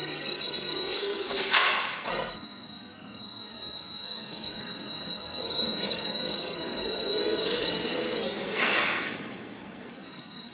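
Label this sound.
RC car motor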